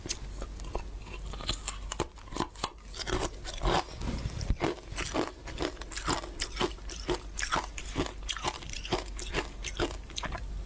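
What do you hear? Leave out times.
A person crunching and chewing ice coated in matcha powder, close to a clip-on microphone: a dense run of sharp cracks and crunches as the ice breaks between the teeth.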